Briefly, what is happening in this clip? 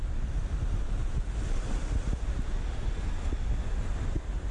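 Strong wind buffeting the microphone as a heavy low rumble, with surf washing on the shore behind it.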